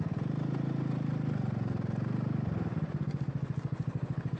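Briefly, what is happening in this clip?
Wolf Rugby 150cc scooter engine running steadily at low riding speed, its pitch rising and falling slightly as the throttle changes.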